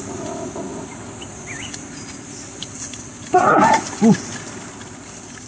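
A long-tailed macaque's short call about three and a half seconds in, in two parts, the second lower and briefer, over a faint steady insect hum.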